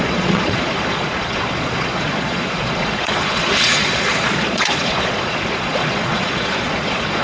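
Low, steady noise of slow-moving river water around a kayak. A sharp click comes about three seconds in, and a louder knock follows about a second and a half later as gear is handled in the kayak, the paddle being set down and the fishing rod picked up.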